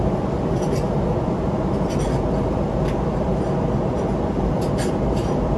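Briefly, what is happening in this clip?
Steady cabin noise inside a Boeing 777-300ER airliner in flight: a constant, even rumble of engines and airflow.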